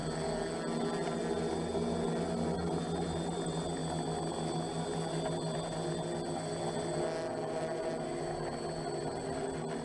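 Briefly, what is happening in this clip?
A steady droning hum made of several held pitches, unchanging in level throughout.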